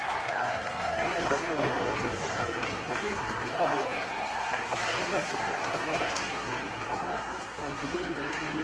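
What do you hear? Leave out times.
Ice hockey play at a rink: sharp knocks and clacks of sticks, puck and boards.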